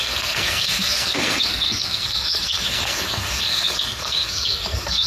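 Baby chicks peeping, a steady run of faint, high-pitched cheeps several times a second, with a soft knock about a second in.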